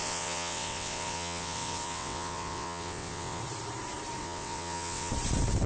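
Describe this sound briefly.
Twin Honda BF200 V6 four-stroke outboards running steadily under way on a sea trial after servicing.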